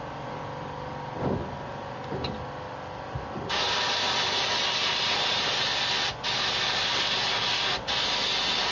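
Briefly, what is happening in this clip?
Abrasive blast-cabinet gun cleaning crankshaft parts.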